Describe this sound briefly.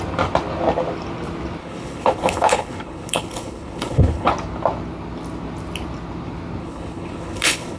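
Snow crab leg shells being cracked and snapped apart by hand, with scattered sharp cracks and crunches that come irregularly, along with chewing.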